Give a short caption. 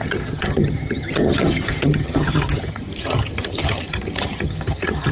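Irregular knocks, clunks and rattles of gear being handled on the deck of a Wizard 330 aluminium boat as the bow-mount electric trolling motor is moved about by hand.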